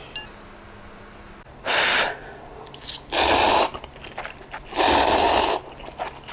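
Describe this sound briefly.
A person slurping hot instant ramyeon noodles, five slurps spread out with pauses between.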